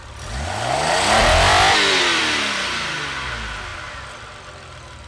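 Nissan RB25DE straight-six on individual throttle bodies revved once: its pitch climbs for about a second and a half, then falls back slowly to idle.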